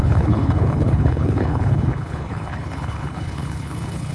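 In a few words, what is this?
motorcycle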